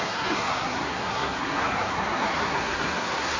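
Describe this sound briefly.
Street traffic: a steady rush of road noise with the low hum of a motor vehicle engine running close by.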